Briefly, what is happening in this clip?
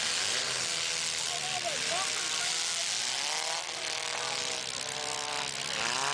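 Demolition-derby compact cars' engines revving hard, rising and falling in pitch again and again, over a steady wash of crowd noise from the grandstand.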